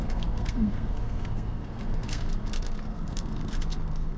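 Bus driving on the road, heard from inside: a steady low rumble with many scattered clicks and rattles.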